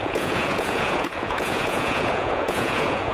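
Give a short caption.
Gemstone Ruby 88-shot firework cake firing: a rapid, dense run of shots and bursts.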